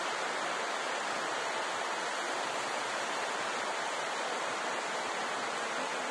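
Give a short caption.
Steady rushing of water in a cave, like a waterfall or fast stream.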